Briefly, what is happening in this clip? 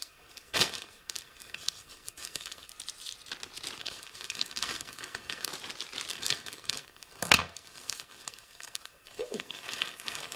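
Plastic poly mailer bag crinkling and rustling as it is cut open with scissors and a sweater is pulled out of it.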